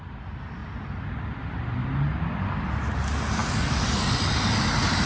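Road traffic going past, a low steady noise that fades in from silence and grows louder throughout.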